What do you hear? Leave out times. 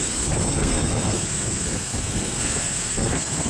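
Typhoon-force wind and driving rain battering the microphone: a loud, steady rush of noise that surges in three stronger gusts.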